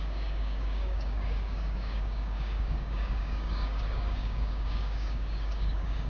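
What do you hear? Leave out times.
Steam locomotive moving slowly with its train, heard from a distance as a steady noisy rumble with a deep low hum underneath.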